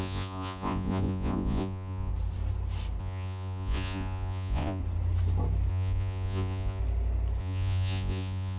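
A metal tool cart and its cardboard packing being handled during unboxing: scattered knocks and scrapes, some sharp, over a steady low rumble.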